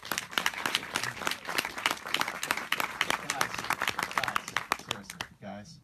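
Audience applauding: a dense run of many hands clapping that fades out about five and a half seconds in.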